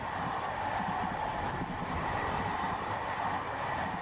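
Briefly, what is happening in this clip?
Container freight train approaching and passing at speed.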